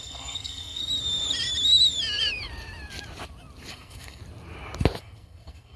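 Kettle on a campfire whistling at the boil: one steady high whistle that rises slightly about two seconds in, then falls in pitch and dies away. A few light clicks follow, and a single knock about five seconds in.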